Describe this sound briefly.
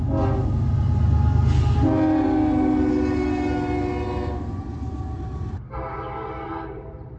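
Diesel freight locomotive horns sounding a series of blasts as trains pass.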